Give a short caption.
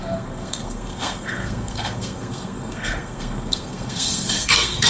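Close-miked eating at a table.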